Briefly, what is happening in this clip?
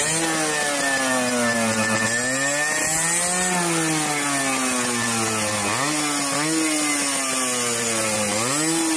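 Yamaha RX 100's small single-cylinder two-stroke engine being revved over and over.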